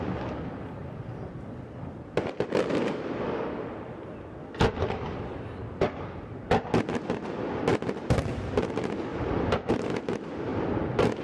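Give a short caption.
Fireworks going off.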